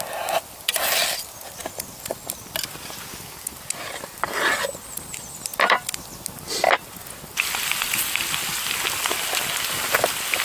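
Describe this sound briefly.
Raw potatoes being cut into wedges with a knife on a wooden chopping board: scattered knocks and slicing sounds.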